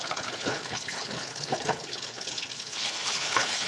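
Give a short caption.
Kitchen tap running while frozen mussels are rinsed under it, with scattered clicks and knocks throughout.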